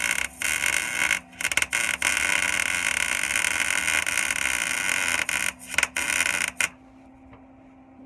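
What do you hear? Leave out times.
Wire-feed welder laying weld on steel subframe connector tubing under the car.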